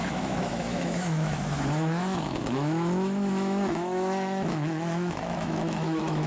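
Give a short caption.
Race cars climbing a mountain road one after another at full throttle. Each engine revs up and drops back at every gear change, rising and falling over and over, with a few abrupt changes where one car gives way to the next.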